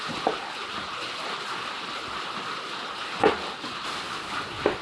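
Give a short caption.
Kitchen knife cutting through fresh red chilli peppers onto a wooden cutting board.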